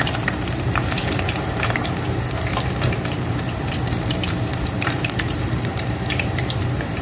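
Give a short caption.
Fish balls deep-frying in a pan of hot oil: a steady sizzle dotted with many small pops and crackles, with a couple of sharper pops late on.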